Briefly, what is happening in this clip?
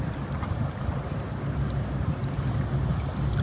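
Steady low drone of a vessel's engine over a constant wash of noise, easing slightly a few times.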